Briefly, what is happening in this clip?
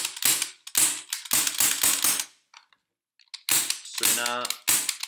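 STTI MK23 non-blowback airsoft gas pistol with suppressor being fired over and over. Each shot is a sharp click that trails off briefly, with the trigger louder than the escaping gas. About eight quick shots come first.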